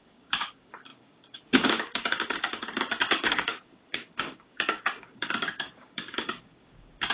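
Typing on a computer keyboard: a few scattered key clicks, then from about one and a half seconds in quick runs of keystrokes broken by short pauses.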